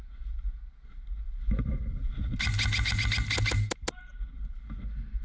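Airsoft electric rifle, a Krytac M4 Trident SPR Mk2, firing a rapid full-auto burst about two and a half seconds in. The motor and gearbox cycle with a steady hum for over a second, and four sharp cracks follow. Low rustling of gear and movement fills the rest.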